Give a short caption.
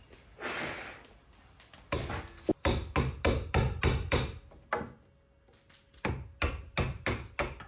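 A thin flush-cut hand saw cutting wood in runs of quick back-and-forth strokes, stopping and starting several times.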